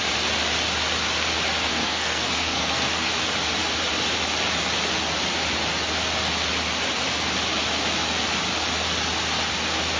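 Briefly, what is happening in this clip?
Hydro-Force SX-12 spinner tile-and-grout cleaning tool at work on a tile floor: a steady, even hiss of pressurized water jets and vacuum recovery.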